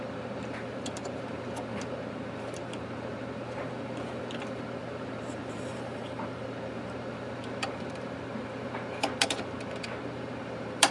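Small clicks and taps of a screwdriver and the plastic casing of a cordless phone handset being handled and pried apart, over a steady low hum. A few clicks bunch together about two-thirds of the way through, and one sharp click comes a little after.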